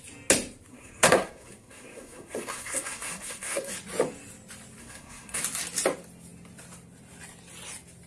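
A long knife chopping and sawing through the stem ends of ears of fresh corn in their husks on a wooden cutting board: two sharp knocks about half a second in, then a few rasping cuts through the husks.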